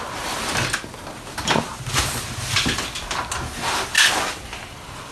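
Scattered scuffs and light knocks of people handling things around a car, with one sharp click or knock about four seconds in.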